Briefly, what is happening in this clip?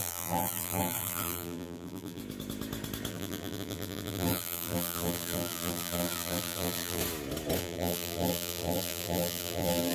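Craftsman S145 14-inch two-stroke gas chainsaw running just after being started.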